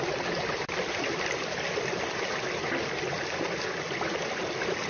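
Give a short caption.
Shallow mountain stream running over rocks and a small cascade: a steady rush with trickling and splashing.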